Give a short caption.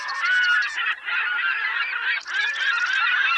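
A flock of birds calling, many overlapping honking calls.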